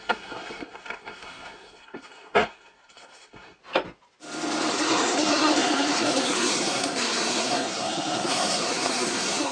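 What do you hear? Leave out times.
Short irregular bursts of rubbing, scraping and knocking.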